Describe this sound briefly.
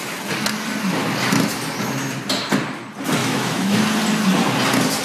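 Automatic paint brush head assembly machine running.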